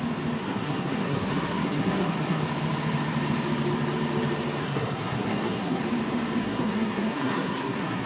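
Steady machine hum with several constant tones over a low rumble, unchanging throughout.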